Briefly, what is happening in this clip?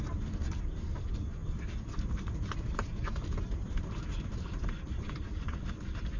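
Newborn puppies suckling at their mother's teats.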